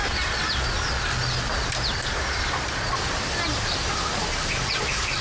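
Outdoor ambience of small birds chirping, many short falling chirps, with a quick run of ticking calls about four and a half seconds in, over a steady low rumble.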